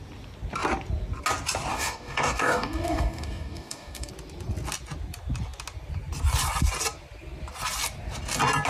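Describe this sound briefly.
Hard ceramic tiles and tools being handled during tile work: irregular sharp clinks and knocks with some scraping.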